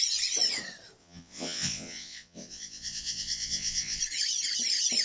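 A precision ground flat stone is rubbed by hand over the underside of a Schaublin 102 lathe compound slide with a dry, high, scratchy rasp. It is stoning down raised spots around a mounting hole so the surface sits flat. The rubbing stops for a moment about a second in, then resumes in quick short strokes.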